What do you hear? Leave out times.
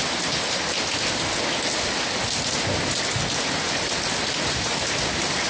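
Steady rain falling, a constant hiss with many separate drops ticking sharply throughout.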